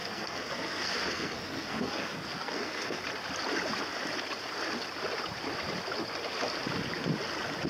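Water lapping and splashing against the hull of a sailboat under way, with a steady hiss of moving water and some wind on the microphone.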